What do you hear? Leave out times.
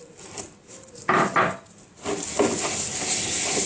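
A hand mixing water into flour dough in a bowl: soft wet squishing, with fingers clicking and scraping against the bowl.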